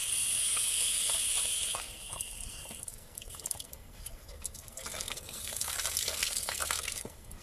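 Water jetting from the open outlet of a two-way garden-tap splitter and splashing onto concrete, its hiss changing as the lever valve is worked. Near the end the flow shuts off, leaving drips and splashes before the sound cuts off suddenly.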